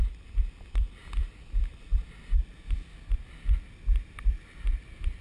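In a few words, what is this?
footsteps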